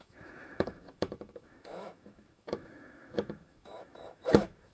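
A cordless drill briefly backing a screw out of a sheet-metal stovepipe, among scattered clicks and knocks of handling the pipe and the aluminium stepladder. A sharp knock near the end is the loudest sound.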